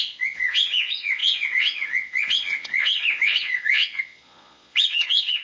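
Cockatiel chirping: a rapid string of short, quick up-and-down calls, with a brief pause about four and a half seconds in before it starts again.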